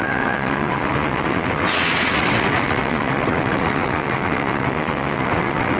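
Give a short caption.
Coach bus engine running steadily.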